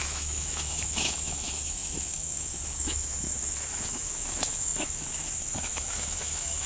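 Steady high-pitched drone of an insect chorus, with a few scattered footsteps and clicks from walking over dry ground among palm fronds.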